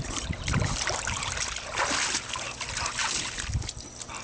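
Pool water splashing and sloshing as an English bulldog wades up the pool steps and climbs out, with water running off its coat onto the concrete deck.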